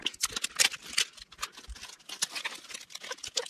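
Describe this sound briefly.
Hands working with plastic drinking straws and tape: scattered light clicks and rustles.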